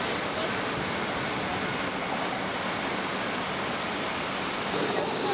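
Steady city street traffic noise, an even rush of passing vehicles with a faint low hum.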